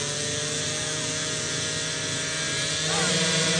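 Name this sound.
dirt bike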